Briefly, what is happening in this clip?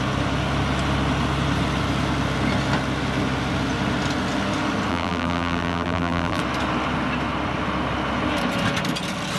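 Caterpillar 312 hydraulic excavator's diesel engine running steadily under working load as the machine swings and moves its bucket, with scattered short knocks.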